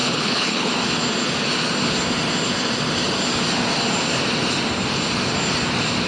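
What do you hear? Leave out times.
Steady jet aircraft noise: an even rush with a thin, steady high whine and a faint low hum, unchanging throughout.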